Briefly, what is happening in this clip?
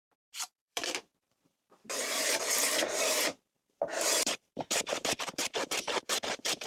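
Hand plane shaving the face of a glued-up hardwood strip board, cleaning off glue squeeze-out.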